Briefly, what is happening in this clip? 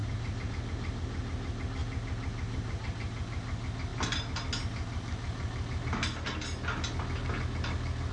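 Backhoe's diesel engine running steadily with a fast, even chug, its note shifting slightly now and then as the hydraulics lift and lower the load.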